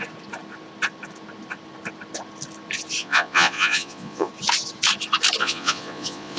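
Trading cards and their pack being handled: scattered faint rustles, crinkles and small clicks of paper and plastic, busiest in the middle and latter half, over a faint steady hum.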